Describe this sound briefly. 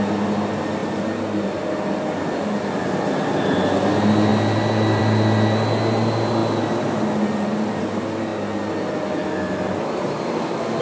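Shark Navigator upright vacuum cleaner running: a steady motor hum with a faint high whine that swells louder a few times.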